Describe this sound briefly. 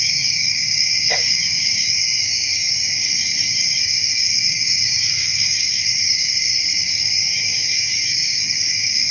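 Night chorus of crickets and other insects: several steady high-pitched trills at once, one of them pulsing in short repeated trains.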